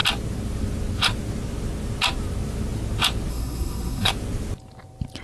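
Clock ticking, one tick a second over a faint low hum, stopping about four and a half seconds in.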